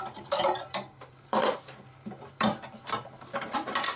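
Irregular sharp clicks and taps of small metal parts as the stock blade clamp is worked loose and pulled off the upper arm of a scroll saw. The loudest click comes a little under one and a half seconds in.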